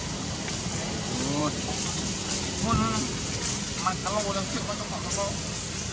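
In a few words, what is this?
voices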